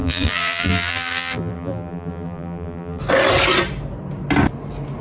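Tools at work taking the footpad off a OneWheel Pint: a short buzz lasting about a second near the start, then a scraping rattle about three and a half seconds in and a single sharp click.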